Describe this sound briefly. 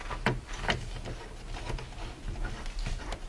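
A few sharp clicks and clanks from hand tools being worked, over a steady low hum.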